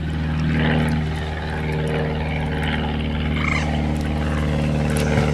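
A steady engine drone holding one even pitch, with no change in speed.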